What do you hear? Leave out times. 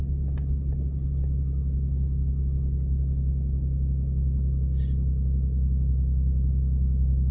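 Car or light truck driving slowly on a gravel road, heard from inside the cab: a steady low engine and road drone.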